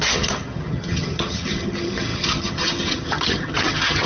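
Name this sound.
gear handling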